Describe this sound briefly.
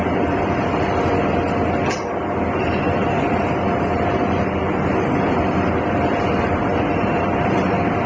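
Steady machine drone with a constant mid-pitched hum, the background running of a welding shop.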